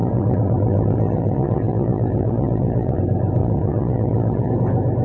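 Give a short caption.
Fishing boat's engine running at a steady speed with a low, even drone.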